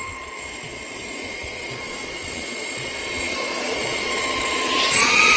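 xCool cordless handheld vacuum cleaner with a high-speed brushless motor running at its high power setting: a steady high whine over a rush of air, sucking a pile of oatmeal and coffee off a paper plate. About five seconds in, the whine rises briefly in pitch with a burst of noise as the nozzle works over the plate, then settles back.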